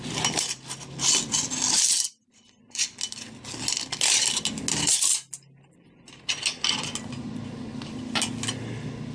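Steel clock mainspring being unwound by hand out of its brass barrel: the coils scrape and clink against the barrel in three spells of rattling, with short pauses between.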